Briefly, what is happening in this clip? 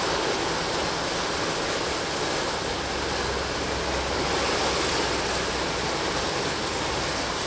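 Floodwater rushing over and around a submerged low-water bridge, a steady loud wash heard from inside the cab of a Land Rover Defender 110 as it drives across.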